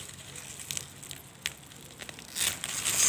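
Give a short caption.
Rustling and crackling of spring onion leaves and dry leaf litter as a hand gathers the plants and pulls them up out of the soil.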